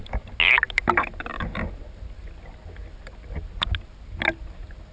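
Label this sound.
water splashing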